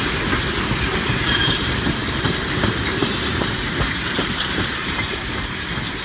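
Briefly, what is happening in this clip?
Everett Railroad No. 11, a 2-8-0 steam locomotive, passing at close range with its passenger coaches.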